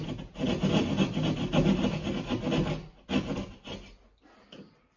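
A small hand tool scraping on drywall in quick repeated strokes, scoring out the outline for an electrical box hole. It stops about three seconds in, comes back briefly, then dies away.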